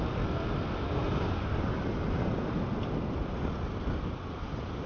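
Steady wind rush on the microphone over the running engine of a motor scooter riding along at a constant pace.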